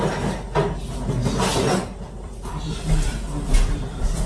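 Kitchen handling sounds: irregular knocks, clatter and rustling, then several heavy low thumps in the last second and a half.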